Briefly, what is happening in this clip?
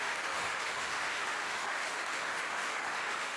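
Audience applauding at the close of a talk: many hands clapping in a dense, steady patter.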